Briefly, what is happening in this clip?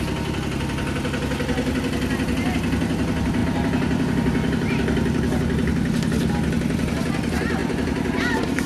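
Konica Minolta production printer running steadily at speed, feeding heavy 300 gsm card through and stacking printed sheets in its output tray. A voice is heard briefly over it late on.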